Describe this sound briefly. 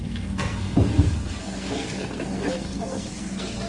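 Liquid poured from a plastic bottle into a large stainless steel mixing bowl.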